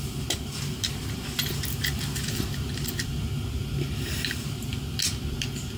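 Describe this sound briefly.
Plastic LEGO bricks clicking and rattling as pieces are handled and snapped together.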